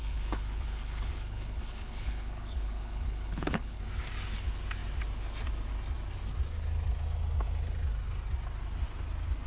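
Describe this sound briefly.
Carpeted boot floor panel of a Mercedes GLK being lifted and lowered: scattered clicks and knocks.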